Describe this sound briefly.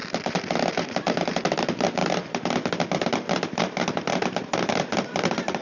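Fireworks crackling: a dense, continuous stream of rapid sharp pops from shells bursting into crackling stars.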